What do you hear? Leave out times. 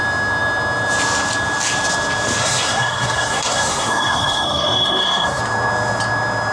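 Sky-Watcher EQ6-R Pro equatorial mount's motors slewing the telescope: a steady high-pitched hum.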